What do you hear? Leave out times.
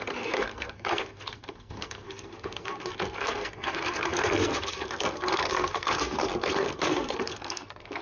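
Plastic action-figure packaging crackling and clicking as the figure is worked out of its tray, in a dense, irregular run of clicks and rustles.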